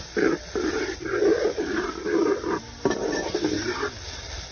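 Chicken pieces in masala and ghee sizzling in a cooking pot as water is poured in and stirred through, with a short break about three seconds in.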